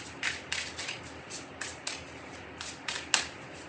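Tarot cards being shuffled by hand: a faint, irregular run of short crisp flicks, about three a second, with one sharper snap a little over three seconds in.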